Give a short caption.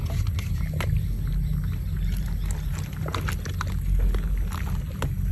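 Live eels being handled by hand in a wicker basket: wet slithering and squelching, with scattered sharp smacks and clicks, over a steady low rumble.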